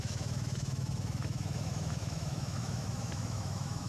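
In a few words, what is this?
engine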